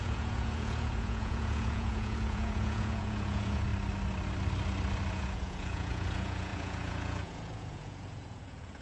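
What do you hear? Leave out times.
Swaraj 963 FE tractor's diesel engine running steadily as the tractor ploughs a field.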